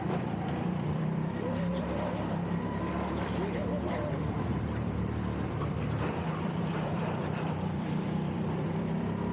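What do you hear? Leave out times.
Go-kart engine running hard under the driver, heard onboard, its pitch rising and falling gently with the throttle through the corners, over a steady haze of tyre and wind noise.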